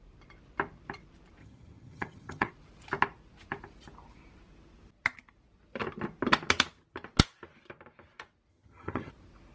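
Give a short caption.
Sharp clicks and light knocks of food containers being handled on a kitchen counter: a glass container with a plastic snap lid and small plastic tubs set down and closed, and a spoon scraping sauce into a tub.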